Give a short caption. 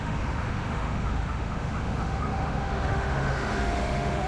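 Steady road and engine noise of a car driving through busy city traffic.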